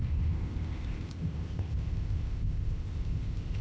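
Inside a car driving on a rain-soaked road: a steady low rumble of engine and tyres on wet tarmac, with an even hiss above it.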